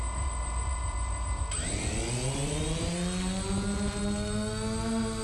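DJI Phantom quadcopter's motors and propellers spinning at idle on the ground, then about a second in spooling up into a rising whine as it lifts off. The pitch climbs for a few seconds and then holds steady as the drone flies.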